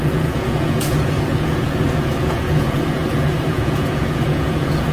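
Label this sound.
spatula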